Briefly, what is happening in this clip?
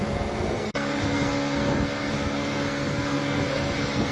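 Motorboat engine running steadily under way, with the rush of water and wind around the boat; the engine note shifts slightly a couple of times.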